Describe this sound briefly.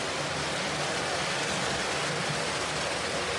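Several early-1950s Lionel toy trains running together: a steady, dense rolling noise of metal wheels on the rails, with a low motor hum underneath.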